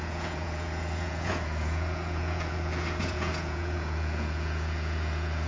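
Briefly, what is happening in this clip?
Bobcat 753 skid-steer loader's diesel engine running steadily, with a few sharp clanks and knocks.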